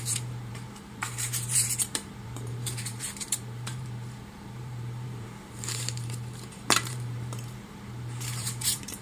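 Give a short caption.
Styrofoam packing peanuts shifting in a plastic bin liner, giving irregular squeaky crackles and crinkles.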